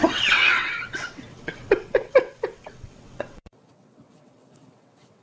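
Two small pets tussling on a wooden floor: a noisy scuffle, then a run of about five short, high cries. It stops abruptly about three and a half seconds in, leaving only faint soft steps.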